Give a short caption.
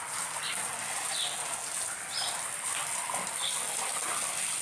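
Water from a garden hose spraying and pattering steadily onto a rug laid on concrete, soaking it through before it is washed.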